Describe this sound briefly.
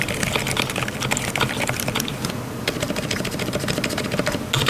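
Continuous typing on a CannonKeys Rekt1800 mechanical keyboard fitted with silent switches (lubed, filmed Silent Alpacas) and GMK 8008 keycaps. The keystrokes are quiet, muffled taps in a dense, steady stream, with an occasional sharper, louder key strike.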